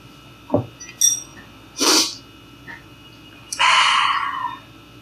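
A mug set down on the table with a knock, a click, and a quick breath through the nose or mouth. Then about a second of blowing on a hot bite of hot pot held up in chopsticks, starting sharply and fading away.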